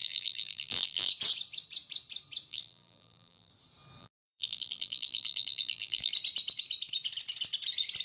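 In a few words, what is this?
lovebird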